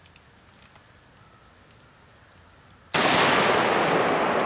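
A single shot from an M1903 Springfield bolt-action rifle about three seconds in, sudden and loud, its report echoing away for well over a second.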